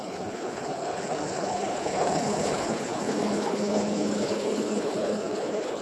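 A vehicle passing: engine and road noise growing louder, peaking about four seconds in, then fading.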